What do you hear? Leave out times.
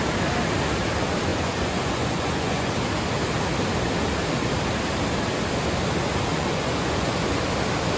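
Vazhachal Falls.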